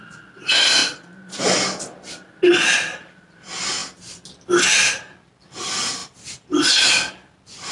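A man breathing hard and forcefully through dumbbell reps with both arms: loud, sharp breaths about every two seconds, with fainter breaths in between.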